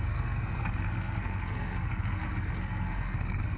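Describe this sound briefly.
Motorcycle engine running steadily at highway cruising speed, with wind rush and road noise.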